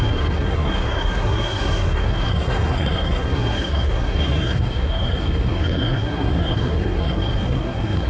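Outdoor background noise: a steady low rumble with a faint, high-pitched chirp repeating about twice a second.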